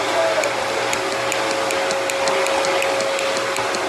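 Small irregular clicks and ticks from a plastic lotion bottle being squeezed and handled over a bowl, about two or three a second, over a steady faint hum.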